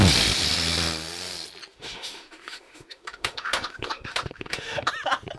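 A loud, harsh rasping burst about a second and a half long, then breathy, wheezing laughter in short gasps with a few squeaky rises.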